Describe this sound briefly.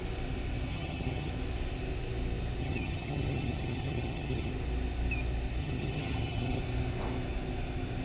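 Steady low hum of a small R290 refrigeration unit running, compressor and condenser fan on, while it is being charged.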